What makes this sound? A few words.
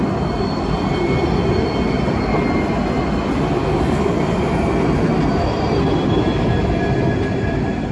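tram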